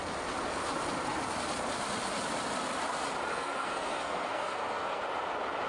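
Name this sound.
steam locomotive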